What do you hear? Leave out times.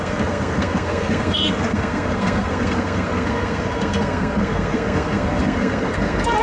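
Steady engine and road noise of a car heard from inside the cabin while driving.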